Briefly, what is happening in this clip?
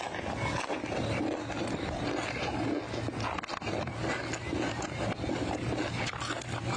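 Close-up eating sounds of raw crab in chilli sauce: chewing and crab shell and meat being pulled apart by hand, a dense run of small clicks and crunches.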